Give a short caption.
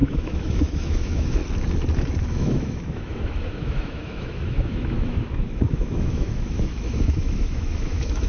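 Wind buffeting the microphone of a handlebar-mounted camera on a mountain bike riding fast down a dirt singletrack, with tyre rumble and the bike's frequent knocks and rattles over bumps.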